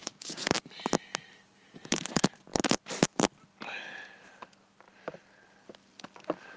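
A Disney Infinity figure's plastic and cardboard packaging being handled and pulled open: a string of sharp crackles and clicks with quieter gaps between.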